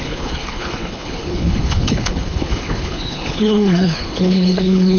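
A kitchen knife scoring the skin of a raw green mango, with a couple of sharp clicks about two seconds in. A louder, drawn-out pitched call sounds in the second half, held steady for about a second near the end.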